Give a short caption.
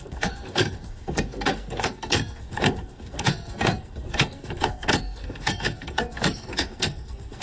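Manual gearbox shift linkage of a Mini John Cooper Works F56 clicking and clunking as gears are selected one after another, testing the newly fitted short shifter arm and shift cable.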